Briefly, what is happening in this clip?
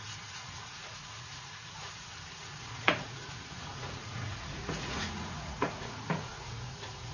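Diced pork frying with a faint steady sizzle in a stainless steel pan as it is stirred with a wooden spoon. A few sharp knocks of utensils against the pan stand out.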